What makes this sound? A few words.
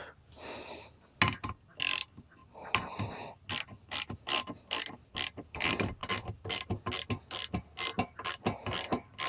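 ratchet wrench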